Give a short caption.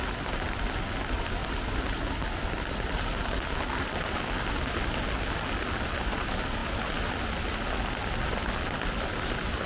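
Steady rain falling and pattering on surfaces, with scattered sharper drop ticks, a few of them louder.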